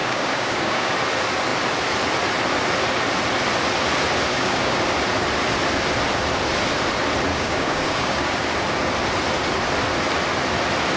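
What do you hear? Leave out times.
Steady loud rush of heavy rain and tyre spray on a waterlogged road, heard inside a moving Hino Selega HD coach, with a faint steady engine hum underneath.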